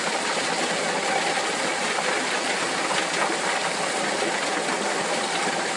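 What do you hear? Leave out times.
Rock crushing plant machinery running with a steady, noisy sound.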